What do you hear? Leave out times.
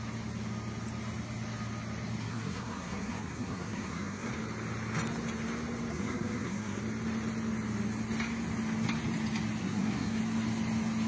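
Diesel engine of a wheel loader running steadily.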